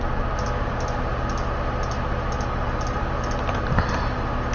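Scattered light clicks of computer keyboard keys and mouse buttons, irregularly spaced, over a steady low electrical hum.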